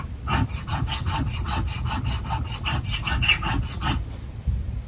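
Scissor blade being stroked back and forth on a whetstone, about five short, faint scraping strokes a second, stopping a little past four seconds in.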